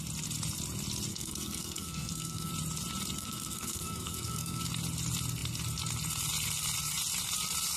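Hot oil sizzling and crackling in a pan as chopped shallots and spring onion fry, a steady hiss full of fine pops that grows a little louder about six and a half seconds in.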